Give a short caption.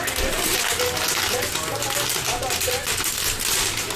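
Brown kraft packing paper crinkling and rustling in irregular bursts as it is pulled and torn away from a wrapped basketball, with faint speech underneath.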